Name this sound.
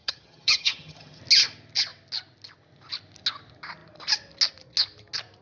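herding call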